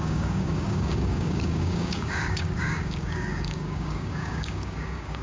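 A crow cawing a few short times, clearest about two to two and a half seconds in, over a low steady background rumble, with close chewing and mouth clicks from someone eating.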